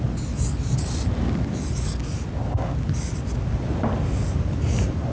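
Marker pen writing digits on a paper flip chart: a series of short, faint scratchy strokes, with one soft knock about two and a half seconds in.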